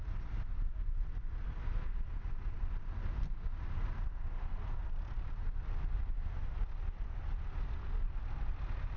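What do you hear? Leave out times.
Tractor engine idling steadily, with wind rumbling on the microphone.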